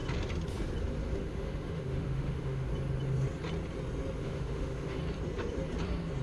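Doosan 4.5-ton forklift's engine running steadily, heard from inside the cab, its hum growing stronger for about a second and a half midway. A few light knocks and rattles come through.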